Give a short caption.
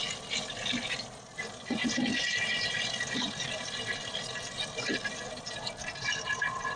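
Hot oil in a wok sizzling and crackling quietly around tapioca-coated fried oysters and basil leaves as they are scooped out with a mesh strainer and ladle, with a few light knocks of the utensils.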